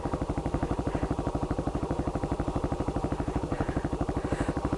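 Single-cylinder Yamaha WR250X engine with an aftermarket Delta Barrel4 exhaust idling: a steady, even beat of firing pulses, about nine or ten a second.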